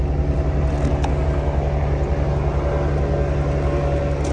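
A boat engine idling steadily with a low, even throb. A few light clicks come about a second in and again near the end as the plastic bait basket is handled.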